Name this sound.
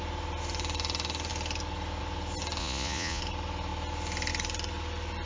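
engraving tool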